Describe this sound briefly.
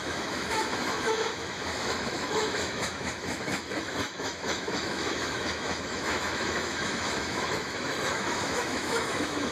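Loaded coal hopper cars of a freight train rolling past, a steady noise of steel wheels on the rails with scattered clicks from the wheels over the track.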